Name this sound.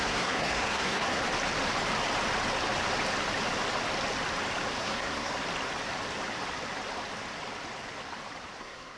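stream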